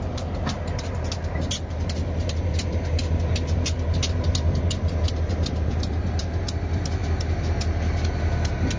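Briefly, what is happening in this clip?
EMD SW1500 switcher and GP40 diesel-electric locomotives rolling slowly past at low throttle, their 645 diesel engines giving a steady low rumble.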